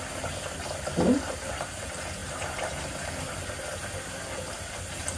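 Bathroom tap running steadily into the sink. A short rising voice sound comes about a second in.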